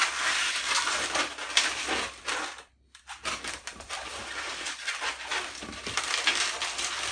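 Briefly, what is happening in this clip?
Inflated latex modelling balloons being twisted and locked by hand: the rubber squeaks, rubs and crackles against itself.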